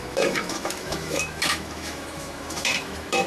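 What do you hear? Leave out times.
A metal ladle scraping and knocking against a big metal pot as a large batch of fried rice is stirred and tossed, giving irregular clinks and scrapes.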